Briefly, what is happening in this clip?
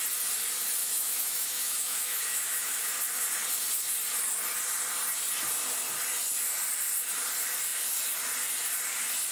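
Spray welding torch flame hissing steadily while fusing weld onto the combustion chamber of a cast iron Ford FE 390 cylinder head.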